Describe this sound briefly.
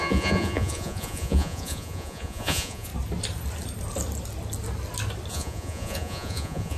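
Eating sounds: hands mixing rice and curry on metal plates, and wet chewing. They come as a faint scatter of irregular small clicks and smacks.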